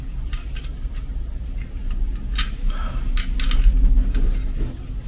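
Scattered small metal clicks and scrapes from hands screwing a camp gas stove's mix chamber down onto its feed line inside a metal stove body, a little busier in the middle.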